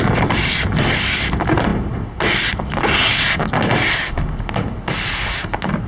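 A hand turning an Arai full-face motorcycle helmet on a tabletop: several short rubbing, scraping sounds with a few light clicks, growing fainter toward the end.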